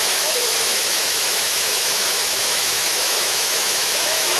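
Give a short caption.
Waterfall pouring down a rock face, a steady, even rush of falling water.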